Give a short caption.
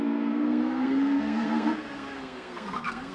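Honda Civic rally car's engine revving hard, the revs climbing and dropping again and again through gear changes and tight corners. It comes in several separate passes with abrupt breaks between them.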